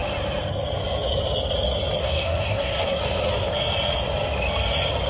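Electric motors of a Huina remote-control excavator whining steadily as it drives and works its arm.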